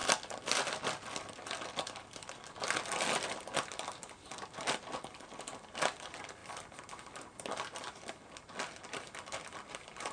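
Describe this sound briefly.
Plastic Ziploc bag crinkling continuously as hands squeeze and knead it, mixing fiber plaster powder with water inside.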